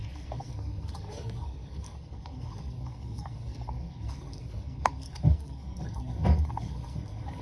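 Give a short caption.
Dog crunching and chewing a hard dog biscuit.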